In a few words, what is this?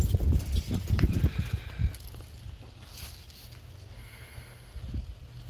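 footsteps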